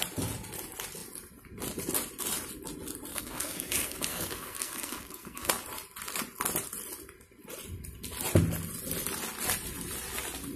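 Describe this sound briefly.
Plastic courier mailer bag being torn open by hand, the polythene crinkling and ripping in irregular crackles.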